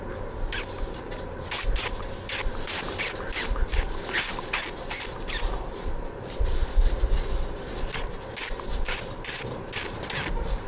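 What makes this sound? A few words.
kitten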